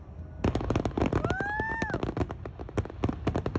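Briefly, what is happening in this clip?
Aerial fireworks display: a few scattered bangs.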